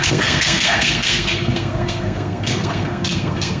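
Dogs' claws clicking on a wooden floor: a quick run of light taps, several a second, thickest in the first second and a half and thinning out after.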